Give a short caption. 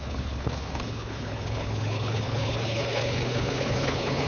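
Adventure motorcycle engine running at trail speed on gravel, its low note stepping up and down in pitch several times.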